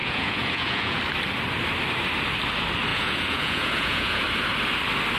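Steady hiss of car tyres running through water on a flooded road, a rain-like wash of spray from passing traffic.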